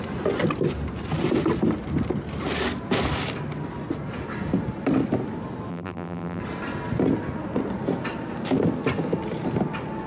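Cardboard sneaker box and tissue paper being handled: scattered knocks and rustling, with the sharpest knocks about five, seven and nine seconds in.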